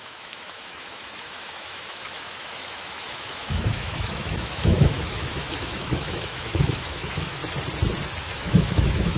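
Steady rain fading in, growing louder, joined about three seconds in by low, rolling rumbles of thunder.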